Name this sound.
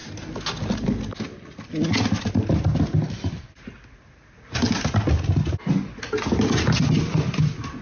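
puppy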